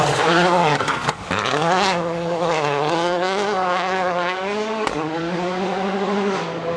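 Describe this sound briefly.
Rally car engine revving up and down at speed through repeated gear changes.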